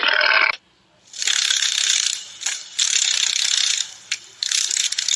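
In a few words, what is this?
animal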